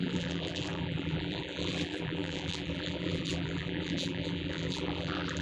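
Hands squeezing and pressing a moist corn-and-potato kebab mixture around a wooden ice-cream stick: faint soft squishing with light ticks every second or so, over a steady hiss.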